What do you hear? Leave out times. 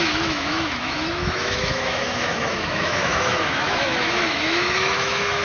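Electric ride-on toy car, a Corvette-style Power Wheels, driving on asphalt: a steady rushing noise with a whine that keeps rising and falling in pitch.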